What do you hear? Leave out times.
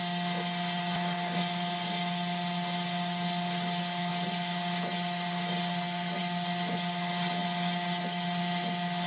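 Sandblasting gun hissing steadily inside a blast cabinet as it blasts abrasive over a pressed-steel toy truck part, stripping old paint and rust.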